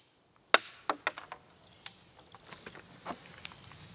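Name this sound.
shotgun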